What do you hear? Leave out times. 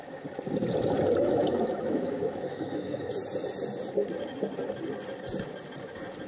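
Scuba diver breathing through a regulator underwater.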